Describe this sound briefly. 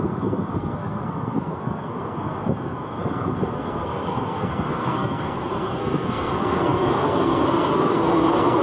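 Jet noise from a narrow-body airliner passing.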